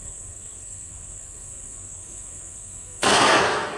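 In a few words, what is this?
revolver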